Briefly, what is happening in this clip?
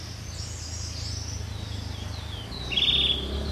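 Small birds calling.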